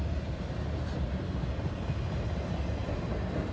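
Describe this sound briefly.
Freight train cars rolling past, steel wheels running steadily on the rails.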